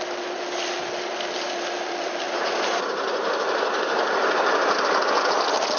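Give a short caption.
Gauge 1 live-steam model trains running on garden-railway track: steady wheel rumble and rail clatter with a hiss of steam. The sound changes abruptly several times as the view switches between trains.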